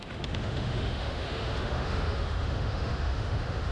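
Wind rumbling on the microphone over a steady hiss of surf, with a few light clicks in the first half second.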